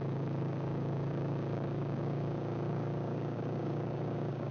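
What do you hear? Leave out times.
2006 Kawasaki Ninja 250's parallel-twin engine with an aftermarket Muzzy exhaust and pod air filters, running under way, heard from inside the tank bag.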